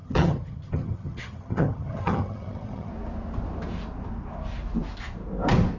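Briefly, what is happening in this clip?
Steel hood of a 1992 Chevy K1500 pickup being slammed shut and opened again: a series of metal slams and latch clunks.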